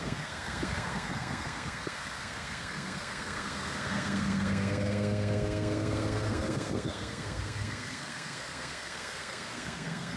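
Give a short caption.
Cars passing on a road.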